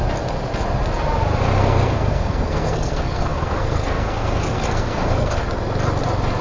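Motorcycle engine running steadily at low speed, around 20 km/h, with tyre and road noise from a rough lane.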